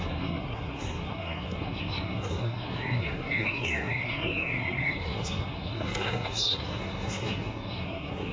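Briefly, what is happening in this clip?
Sparrow chirping over faint steady outdoor background noise.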